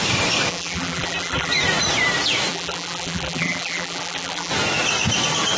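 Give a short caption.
Outdoor ambience of birds chirping on and off.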